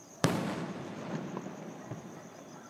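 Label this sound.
firework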